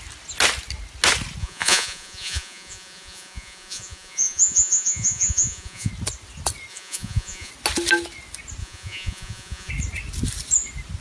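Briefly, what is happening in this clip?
A machete blade chopping and trimming a thin wooden stick.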